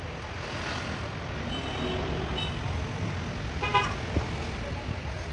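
Steady low outdoor background rumble, with a short high-pitched tone about three and a half seconds in.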